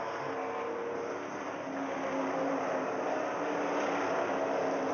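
Several late-model stock cars' V8 engines running hard as the cars race around a paved oval: a loud, steady, continuous engine noise with no break.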